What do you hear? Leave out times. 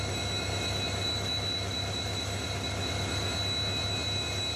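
EMD 16-710 two-stroke V16 diesel engine of a WDP-4D locomotive running steadily after start-up: an even, rhythmic low throb under a constant high whine.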